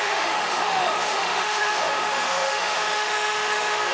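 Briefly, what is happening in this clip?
Arena goal horn blaring one long steady chord, with a cheering crowd whooping and yelling under it, signalling a home-team goal.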